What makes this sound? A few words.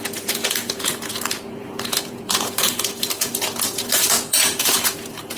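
plastic wrapper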